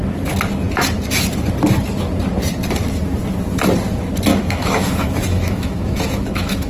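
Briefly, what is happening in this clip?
A cat playing with a crumpled paper ball inside a cardboard box: scattered crackles of the paper and scratches and taps against the cardboard as it bats and bites the ball.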